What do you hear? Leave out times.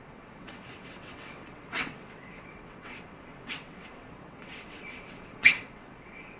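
A hand rubbing a waxing strip down over hot wax on a forearm: a soft scratchy rubbing, broken by several short, sharp sounds.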